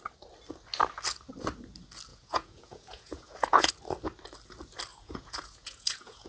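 Crunching bites and chewing of crispy breaded fried chicken strips: irregular crisp crunches, the loudest about three and a half seconds in.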